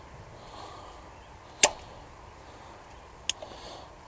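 Two sharp clicks about a second and a half apart, the first louder, from hand work on a rubber fuel hose and its clamp at the carburettor.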